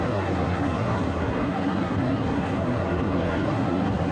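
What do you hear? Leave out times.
Double-stack intermodal container cars of a freight train rolling past, their steel wheels running steadily on the rails.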